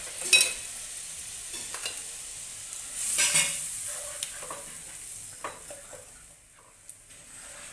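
A spatula stirring a watery masala gravy in a nonstick kadhai, with scattered scrapes and knocks against the pan. Under them is a sizzle from hot water added to the hot fried masala, fading over the last few seconds.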